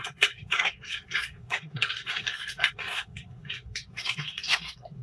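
Rustling and rubbing of a makeup wipe in quick, irregular strokes as lip tint is wiped off the lips.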